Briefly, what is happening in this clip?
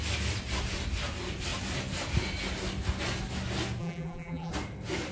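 Wind rumbling and rustling on the microphone, with a steady low hum underneath.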